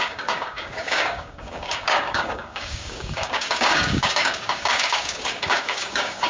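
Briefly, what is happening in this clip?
Irregular metallic clanks and rattles of pen panels, wire and posts being bumped as livestock are pushed through a makeshift pen.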